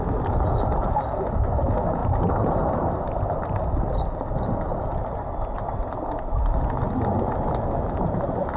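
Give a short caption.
Muffled, continuous underwater noise: water rushing and bubbling around the camera housing, with irregular low rumbles, as a diver swims.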